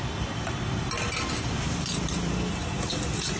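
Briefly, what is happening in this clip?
Steel utensils clinking and scraping against a stainless-steel bowl as bhel is mixed.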